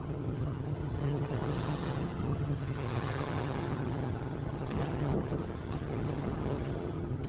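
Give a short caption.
Motorboat engine running steadily under wind buffeting the microphone and water rushing past the hull.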